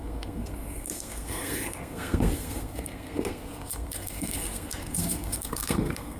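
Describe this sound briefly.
Plastic shrink-wrap on a product box being slit with a cutting tool and peeled off, in irregular short scrapes, crinkles and small clicks.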